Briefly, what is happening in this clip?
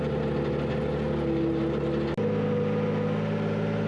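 Heavy diesel engine running steadily.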